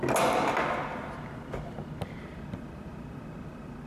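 A short scraping rustle as things are handled on a wooden tabletop, fading over about a second, followed by a few light clicks.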